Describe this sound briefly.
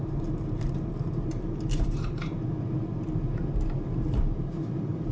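Carving knife and fork scraping and clicking against a ceramic platter as a roast chicken is cut up, over the steady hum of an air fryer's fan running behind.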